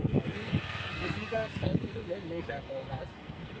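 Talking inside a moving car, over the steady low noise of the engine and road in the cabin.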